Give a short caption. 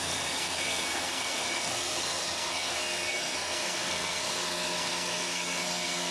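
Milltronics CNC mill face-milling cast iron: a steady mix of cutting noise and spindle hum as the face mill's inserts chip through the iron.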